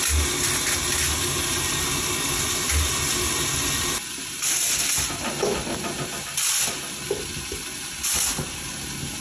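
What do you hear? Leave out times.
Kitchen handling sounds: scattered sharp clicks and knocks of metal pans, foil and utensils.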